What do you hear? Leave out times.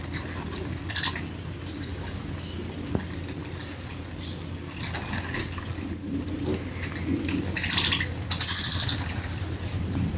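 Brown-headed cowbirds calling: a few short, high, rising whistles and several brief dry chattering rattles.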